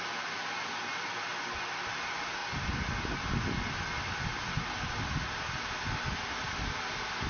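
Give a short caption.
Electric machinery in a vermicompost pelleting setup running steadily, an even whirring hiss with a faint high hum, while worm castings are fed into its hopper.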